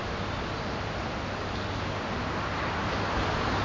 Soundscapes > Nature
040 BOTANICO AMBIENT BIRDS CITY 1
birds, ambient, city